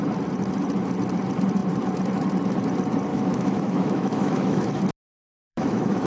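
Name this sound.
car interior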